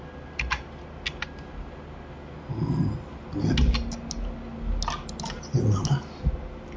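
Computer keyboard keys and mouse buttons clicking in irregular groups, mixed with a few dull low thumps.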